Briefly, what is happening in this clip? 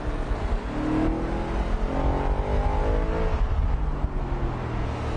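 Audi RS 5 Cabriolet's V8 engine under hard driving, its note rising in pitch and dropping back several times as the car accelerates and the revs fall, over a low rumble of exhaust and road noise.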